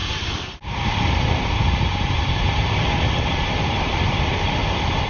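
Wind rushing over the microphone of a road bike descending at speed, a dense steady rumble with road noise. It drops out briefly just under half a second in.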